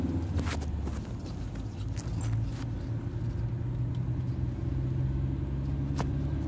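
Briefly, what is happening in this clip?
Car engine and road noise heard from inside the cabin as the car pulls away from a stop and gathers speed: a steady low hum with a few faint clicks.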